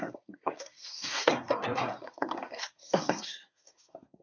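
A flexible brick mould being bent and pushed by hand to free a cast plaster brick. The mould makes irregular rubbing and scraping sounds, with a few light knocks against the table.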